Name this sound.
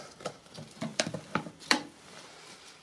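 plastic box lid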